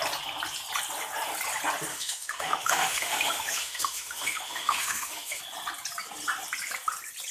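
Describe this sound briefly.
Tap water running into a plastic basin in a stainless-steel sink while hands rub and rinse a whole tilapia, with irregular splashing.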